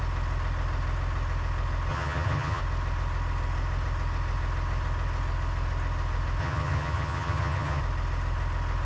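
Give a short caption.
Massey Ferguson tractor's diesel engine idling steadily at a constant speed.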